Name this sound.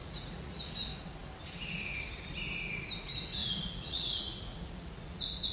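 songbird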